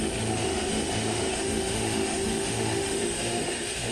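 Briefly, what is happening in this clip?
A power tool's motor running steadily, driving a 15 mm socket on long extensions to back off the upper brake booster mounting nut behind the dash.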